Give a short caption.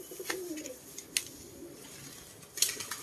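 Domestic fancy pigeons cooing, low warbling coos repeated over and over.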